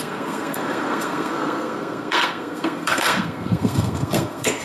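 A handful of sharp metallic clinks and taps at irregular spacing, starting about two seconds in: steel hand tools and hub parts knocking together while a go-kart rear wheel hub is being taken off.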